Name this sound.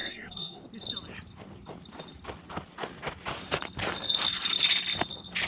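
snow crunching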